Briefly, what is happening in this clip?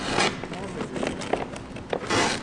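Vacuum-bagging film and cloth being pulled and peeled off a cured carbon-fibre laminate, crinkling and ripping in repeated bursts.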